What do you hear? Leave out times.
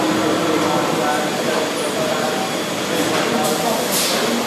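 Akira-Seiki RMV700 vertical machining center running behind its enclosure, with coolant spraying and a steady machine hum broken by occasional sharp clicks and knocks.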